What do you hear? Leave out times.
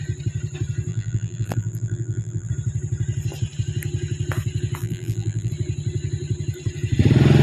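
Small motorcycle engine running at low revs with a fast, even pulse.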